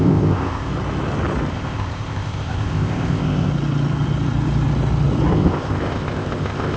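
Vehicle engine running steadily on the move, with road and wind noise, easing off slightly twice.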